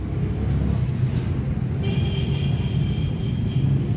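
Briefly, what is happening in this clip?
Busy street traffic: motorcycle and vehicle engines running, a steady low rumble.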